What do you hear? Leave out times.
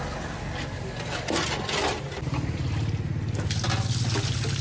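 Water sloshing and splashing as a large steel tray is scrubbed by hand.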